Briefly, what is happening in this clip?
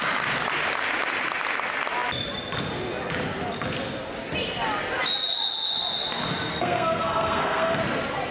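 Basketball game sounds in a gym hall.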